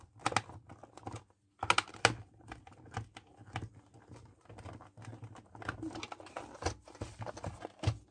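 Irregular clicks and taps of a screwdriver working a screw deep in the plastic housing of an old hand mixer, with the housing being handled and knocked on the table.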